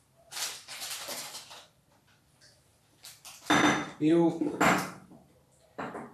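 Kitchenware clattering: a glass bowl and its plastic lid being handled and set down on the counter, with a soft scuff about half a second in and louder knocks and clinks around three and a half seconds in.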